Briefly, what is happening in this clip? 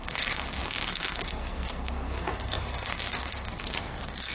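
Gloved hands handling a heavily rusted iron axe head: cloth work gloves rubbing and scraping over the rough, crusted rust in irregular scratchy, rustling strokes.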